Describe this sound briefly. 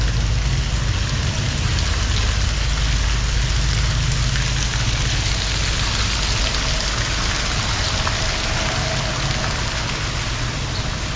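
Steady outdoor street ambience: a strong low rumble under an even hiss.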